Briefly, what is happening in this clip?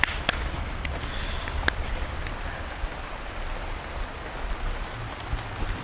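A steady wash of noise like light rain, with a low rumble as of wind on the microphone.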